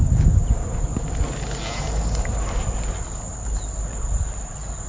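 Steady high-pitched trilling of crickets, with a low rumble of bow handling fading out in the first half second as the bow is raised and drawn.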